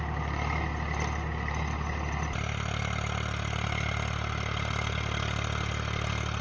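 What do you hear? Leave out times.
Eicher 380 tractor's diesel engine running steadily under load while its rear-mounted rotavator churns through dry stubble soil: a steady engine hum under the rasping noise of the tilling blades.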